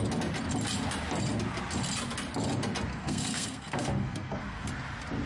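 Hand-cranked come-along winch being worked, its ratchet clicking in irregular runs as the cable pulls a milling machine on a pallet jack up onto a trailer. A low steady rumble runs underneath.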